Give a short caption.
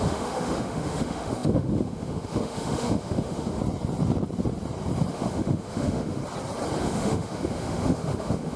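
Class 70 diesel locomotive approaching and passing close by.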